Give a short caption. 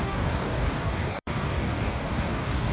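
Steady roar of water rushing over a waterfall, heaviest in the low range.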